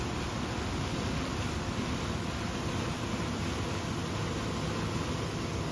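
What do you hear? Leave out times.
Self-propelled corn harvester running under load as its header cuts and picks standing corn.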